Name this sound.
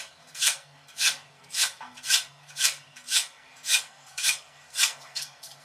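ceramic tile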